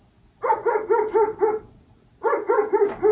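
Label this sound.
dog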